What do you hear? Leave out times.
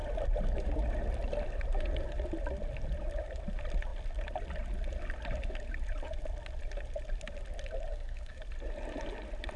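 Underwater ambience picked up by a camera submerged on a coral reef: a steady, muffled water noise with scattered faint clicks.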